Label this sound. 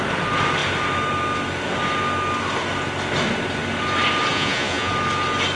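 back-up alarm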